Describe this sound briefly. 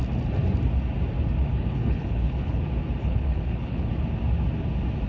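Electric commuter train running along the line, heard from inside the carriage: a steady low rumble of wheels on rails.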